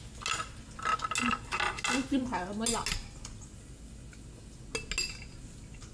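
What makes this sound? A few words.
tableware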